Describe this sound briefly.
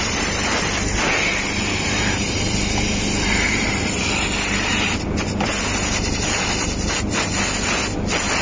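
Refrigerant gas from an R-22 cylinder rushing through a window AC condenser coil during a flush: a loud, steady hiss as the gas blows dirt and oil out of the tubes. The hiss is cut off briefly again and again as a hand closes the outlet pipe.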